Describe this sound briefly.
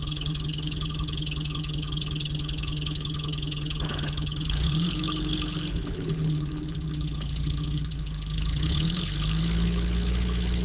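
UAZ off-road vehicle's engine running at a steady idle.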